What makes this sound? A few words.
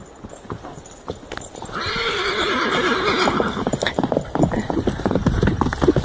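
horse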